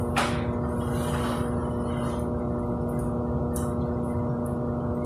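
Steady background hum with several held tones, broken by a short rustle about half a second in and a few faint clicks and knocks while shelf items are handled and a stepladder is climbed.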